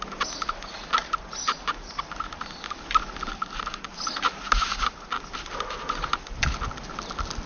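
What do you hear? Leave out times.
Road bike's rear freewheel hub ticking rapidly and unevenly as the bike coasts, with short high chirps now and then.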